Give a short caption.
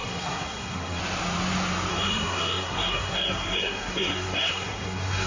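Mahindra Novo 605 DI tractor's diesel engine running steadily as the tractor drives along a road.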